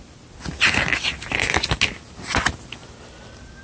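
Paper pages of a stapled booklet being turned by hand: a crinkly rustle for about a second and a half, then one sharp paper snap as the page flips over.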